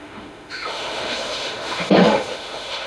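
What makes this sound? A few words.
water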